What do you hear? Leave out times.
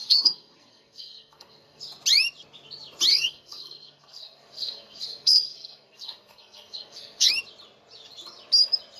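Female canary giving its mating call.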